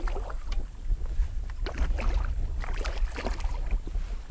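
Steady low wind rumble on the microphone, with scattered light clicks and knocks from handling the rod, net and boat while a redfish is being fought from a small skiff.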